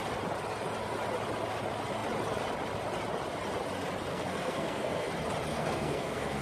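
Off-road buggy driving on a gravel dirt track, heard from its own seat: the engine running under the steady, dense noise of tyres and frame on the rough surface.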